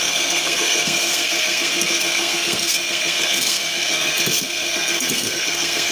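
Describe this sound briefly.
Briquette extruding machine, driven by a 5 hp electric motor, running steadily while it extrudes briquettes: a constant mechanical drone with several steady tones.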